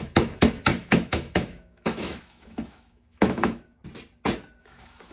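Metal spoon tapping a 3D-printed foaming-soap-tablet mold in quick succession, about five taps a second, to knock loose the mix stuck in its holes, followed by a few scattered knocks.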